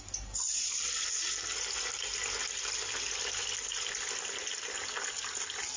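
Beaten eggs hitting hot oil in a pan: a steady sizzle starts suddenly about half a second in and carries on as the eggs fry and are stirred.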